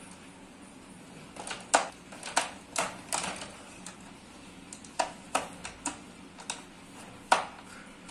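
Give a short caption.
Screwdriver working at the tight mounting screws of an old CRT television's speaker.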